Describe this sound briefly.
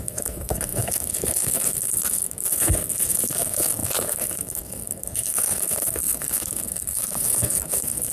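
Plastic shrink wrap being torn and peeled off a DVD box set, crinkling in several long stretches with sharp crackles.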